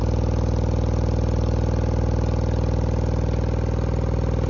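A pair of Sundown Audio U-6.5 6.5-inch subwoofers playing a 20 Hz test tone at high power without an enclosure: a loud, steady low buzzing drone as the cones make long strokes.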